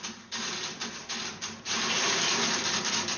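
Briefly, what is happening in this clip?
NEC NC100 crossbar telephone exchange working: relays and crossbar switches clattering in rapid runs of clicks as calls are set up, with a couple of brief lulls.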